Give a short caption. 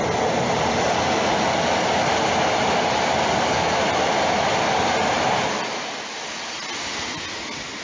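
Model jet turbine of an RC jet dragster running on a static stand, a high whine over a steady roar.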